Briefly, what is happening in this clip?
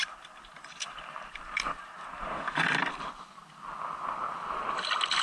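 Handline being hauled in and wound onto a spool in a plastic kayak.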